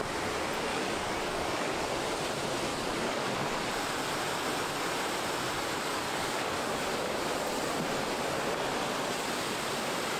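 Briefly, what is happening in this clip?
Rushing water of a rocky mountain creek cascading over boulders, a steady hiss.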